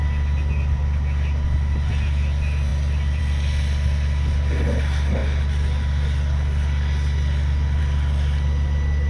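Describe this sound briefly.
Fire truck's diesel engine running steadily under pump load, a low, even drone.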